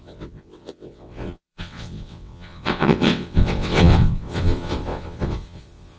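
Handling noise from a plastic suitcase record player: small plastic clicks as the cartridge is fitted to the tonearm, then a run of knocks and thuds as the case is tipped up and set back down, loudest about three and a half seconds in.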